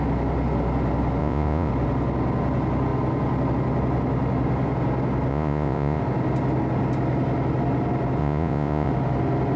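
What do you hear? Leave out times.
Diesel railcar heard from inside the passenger cabin, its engine running under power with a steady drone and hum.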